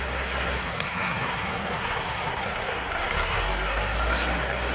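Heavy diesel engine running steadily at low revs; its deep hum drops back for a couple of seconds and comes up again about two-thirds of the way through.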